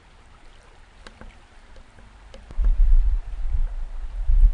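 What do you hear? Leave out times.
Creek water flowing, heard underwater through a submerged camera.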